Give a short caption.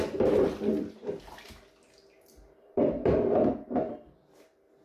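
Clear plastic fridge containers being washed by hand in a sink of soapy water: irregular splashing and sloshing.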